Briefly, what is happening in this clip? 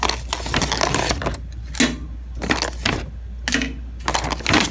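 Paper takeout bag rustling and crinkling as a hand rummages through it, with plastic cutlery and plastic cup lids clicking and rattling. The handling comes in several bursts.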